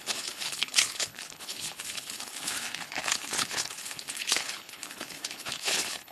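Clear plastic bags of LEGO pieces crinkling and crackling as hands handle them, and the instruction booklet being pulled from its plastic wrapping. The crackles come in irregular bursts, with one sharper knock about four and a half seconds in.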